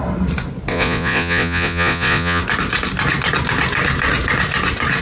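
Small metal spatula stirring thick paint in a plastic cup, a rapid run of scraping clicks against the cup starting about half a second in.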